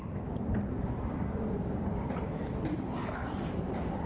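Indistinct murmur of several children's voices in a classroom, with no one speaking clearly.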